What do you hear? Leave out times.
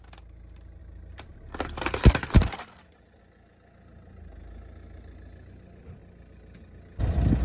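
Car engine running steadily while its tyre rolls over plastic toys, cracking and crunching them in dense bursts.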